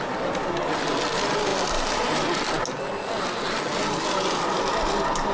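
Model train running on the layout's track: a small motor whirring with rapid clicking of the wheels.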